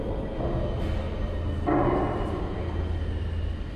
TV tower, floor - empty space
TV tower berlin, empty room 1st floor, temporary artspace, preparations for a press conference.
Berlin, Deutschland, 7 September 2010